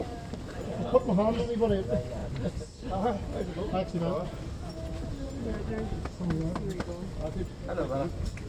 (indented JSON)
{
  "title": "Newry and Mourne, UK - Slieve Gullion - South Cairn Tomb - Winter Solstace",
  "date": "2013-12-22 01:03:00",
  "description": "Recorded onto a Marantz PMD661 using its shitty internal mics.",
  "latitude": "54.12",
  "longitude": "-6.43",
  "altitude": "565",
  "timezone": "Europe/London"
}